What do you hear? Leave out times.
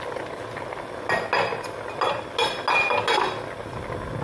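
Spinach stew simmering in a stainless steel pot with a steady low bubbling hiss.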